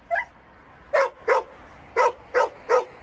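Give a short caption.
A dog barking in quick runs of two to five short, sharp barks.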